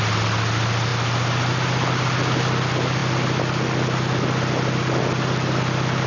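Motorboat engine running steadily at towing speed, a constant low hum, over the rushing of the churning wake.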